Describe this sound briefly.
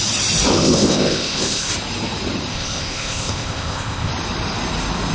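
Gas brazing torch flame hissing steadily as it heats a copper tube joint on a refrigerator compressor's stub for silver brazing.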